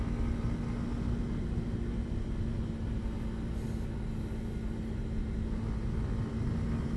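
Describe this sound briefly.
Motorcycle riding at a steady cruise of about 80 km/h: a low wind rumble buffets a helmet-mounted lavalier microphone, over an engine note that holds one steady pitch.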